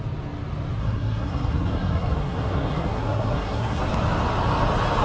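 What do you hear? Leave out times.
A low rumble that swells steadily.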